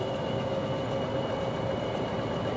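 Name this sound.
diesel locomotive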